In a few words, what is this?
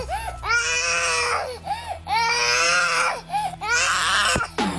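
child crying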